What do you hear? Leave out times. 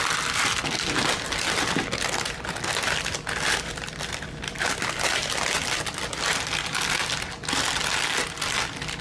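Thin clear plastic packaging bags crinkling and rustling unevenly as hands handle them and pull one open.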